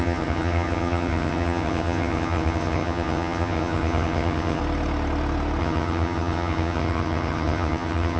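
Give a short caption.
Heavy diesel engine running steadily at a constant speed.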